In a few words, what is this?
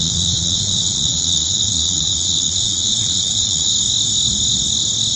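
thunder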